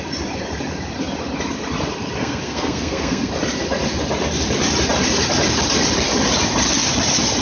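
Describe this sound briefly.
Freight cars (tank cars, covered hoppers and boxcars) of a local freight train rolling past close by. There is a steady rumble of steel wheels on rail, with rapid clickety-clack as the wheel sets cross the rail joints.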